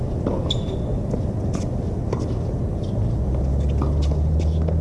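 Tennis ball struck back and forth in a rally: short sharp pops over a loud, steady low rumble that grows stronger about three seconds in.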